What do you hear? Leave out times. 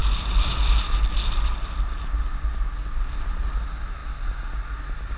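Stromer ST2-S e-bike riding at speed: low wind rumble on the microphone with road noise, over a steady high whine from the rear hub motor.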